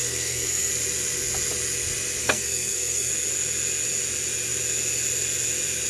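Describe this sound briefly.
Toy remote-control helicopter's small electric rotor motors running steadily with a high-pitched whine over a low hum.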